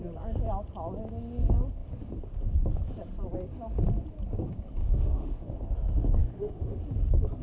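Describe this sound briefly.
Footsteps of several hikers on a wooden boardwalk, an irregular run of thuds on the planks, with wind rumbling on the microphone.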